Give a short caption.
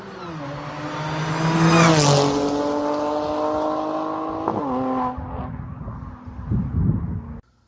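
A car engine revving.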